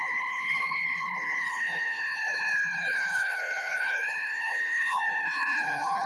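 Fire engine siren on a slow wail, rising and falling, with a faster yelping sweep repeating two or three times a second alongside it. The truck's engine rumbles underneath, and the wail's pitch falls toward the end.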